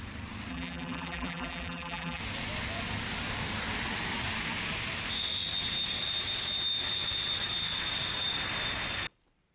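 Traffic noise from trucks and cars jammed on a rain-soaked highway: a steady hiss over a low engine hum. A thin, steady high-pitched tone joins about five and a half seconds in, and the sound cuts off just before the end.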